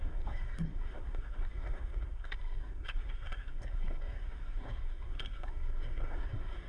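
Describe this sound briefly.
Heard from inside the cab, a Ford F-150 pickup driving on a dirt road: a steady low rumble of engine and tyres, with scattered knocks and rattles as it goes over bumps.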